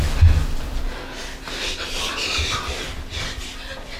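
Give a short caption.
A sharp breathy gasp, two dull thumps.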